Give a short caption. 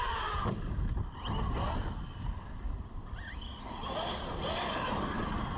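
Arrma Big Rock 6S brushless RC monster truck being driven hard, its electric motor whining up and down in pitch again and again as the throttle is worked, over a heavy low rumble.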